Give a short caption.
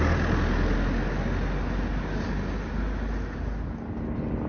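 Eurocopter EC145 police helicopter circling overhead: a steady low rotor drone.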